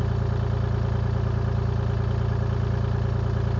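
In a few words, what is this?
tractor engine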